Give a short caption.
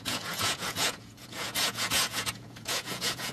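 Hand pruning saw cutting through bamboo poles in runs of quick back-and-forth strokes.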